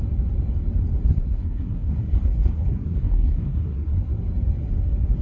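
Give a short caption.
Steady low rumble of a taxi driving: engine and road noise heard from inside the cabin.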